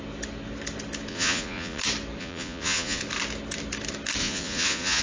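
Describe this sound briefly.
Rubik's Cube being turned by hand: its plastic layers click and clack in quick, irregular runs of turns, with a few louder clacks.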